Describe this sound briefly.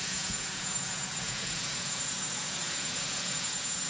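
Marine One helicopter's turbine engines running steadily on the lawn, a constant noise with a steady high whine, under the chatter of a waiting crowd.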